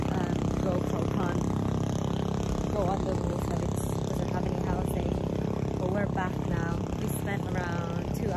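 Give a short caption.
A small boat's engine runs with a steady low drone while a woman talks over it.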